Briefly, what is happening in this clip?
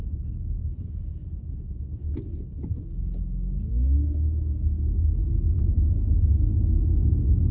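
Car in motion heard from inside the cabin: a steady low rumble of engine and tyres on the road.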